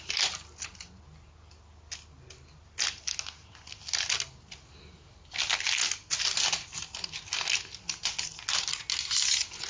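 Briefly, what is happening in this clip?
The crinkly plastic film of a kashakasha cat wand toy rustles in irregular bursts of crackling as a cat bats and bites at it, with short pauses between the bursts.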